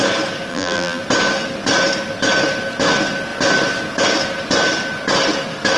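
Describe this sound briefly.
Pile driver hammering a pile into the ground.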